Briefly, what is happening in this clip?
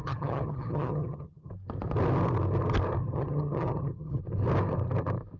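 Paintball markers firing, heard as many sharp cracking pops in irregular quick bursts.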